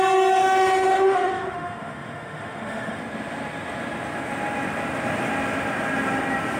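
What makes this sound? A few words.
freight train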